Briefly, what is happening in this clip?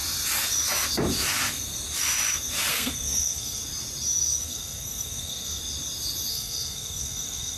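Night crickets and other insects keep up a steady high ringing.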